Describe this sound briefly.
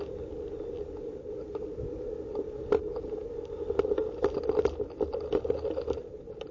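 Bicycle riding noise picked up by a handlebar-mounted camera.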